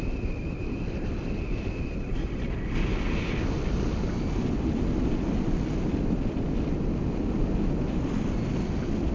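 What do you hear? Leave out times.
Steady wind rushing over the camera's microphone during a tandem paraglider flight, a dense low rumble of airflow.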